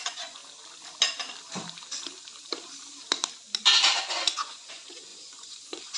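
Ladle stirring a chunky curry in a metal kadai, clinking and scraping against the pan in irregular knocks, with a denser spell of scraping about three and a half seconds in.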